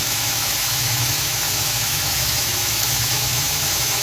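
Potato sticks deep-frying in hot oil in a karahi: a steady sizzle of bubbling oil, with a steady low hum underneath.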